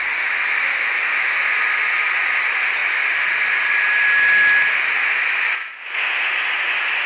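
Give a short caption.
Heavy rain pouring down, a steady hiss.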